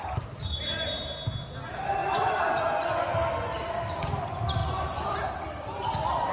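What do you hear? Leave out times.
Volleyball rally in a large gym: the ball is struck again and again and hits the hardwood floor, and players shout calls and cheer in bursts. The hall makes it all echo.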